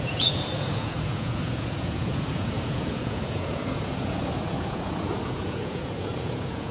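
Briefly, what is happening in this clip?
Steady outdoor ambience.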